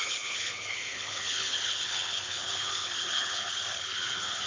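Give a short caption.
Handheld power saw cutting through wood, its motor pitch sagging and recovering as the blade loads up in the cut.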